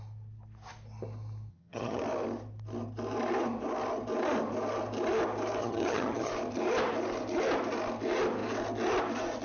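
Old Disston crosscut hand saw cutting through a board in repeated back-and-forth strokes, starting about one and a half seconds in. A low steady hum runs underneath.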